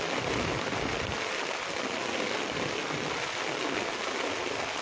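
Heavy rain falling on a flat concrete rooftop: a steady, dense hiss of drops with no let-up.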